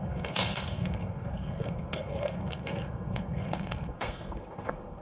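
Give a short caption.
Wood campfire crackling in a fire pit, with irregular sharp pops.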